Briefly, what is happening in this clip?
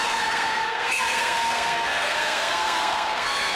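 A school gym crowd shouting and cheering loudly and without a break, many voices overlapping in the hall's echo, urging on a wrestler who has his opponent down on the mat.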